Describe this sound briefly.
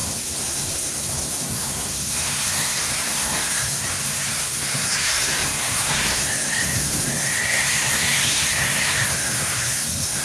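Compressed-air paint spray gun hissing steadily as it sprays.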